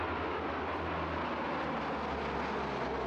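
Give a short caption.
A formation of C-130 Hercules four-engine turboprop transports flying low overhead, their engines and propellers running in a loud, steady drone. The pitch falls as the aircraft pass over.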